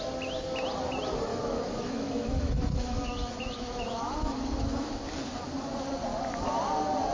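A steady buzzing drone, with trains of quick rising chirps in the first second and a half and again about halfway through, and a low thump about three seconds in.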